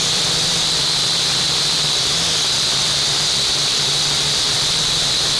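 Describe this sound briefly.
UDI U818A quadcopter's electric motors and propellers whining steadily, heard up close from the onboard camera.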